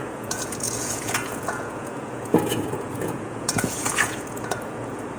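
Raw potato strips dropped by hand into a Power AirFryer's perforated basket, with scattered soft knocks and taps as they land on the basket and on each other. The louder taps come about two and a half seconds in and in a cluster around four seconds in.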